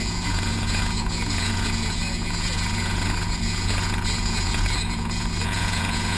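Off-road 4x4's engine running steadily as it drives over a rocky dirt track, heard from inside the cabin, with a few short knocks and rattles from the vehicle.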